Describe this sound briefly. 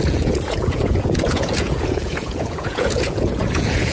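Wind rumbling on the microphone, with a few short knocks now and then.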